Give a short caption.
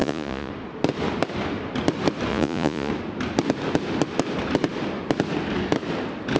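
Aerial fireworks display.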